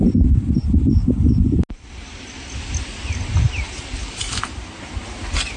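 Insect chirping in an even rhythm, about three short high chirps a second, over irregular low rumbling. About one and a half seconds in it all cuts off abruptly, leaving quieter outdoor ambience with a few faint chirps and light clicks.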